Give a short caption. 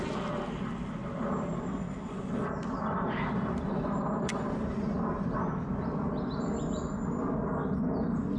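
Outdoor ambience: small birds chirping now and then over a steady low rumble.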